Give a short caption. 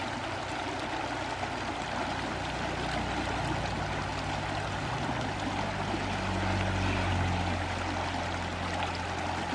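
Shallow stream rushing and splashing over rocks in small rapids, a steady, even flow of water.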